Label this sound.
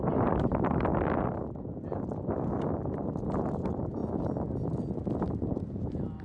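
footsteps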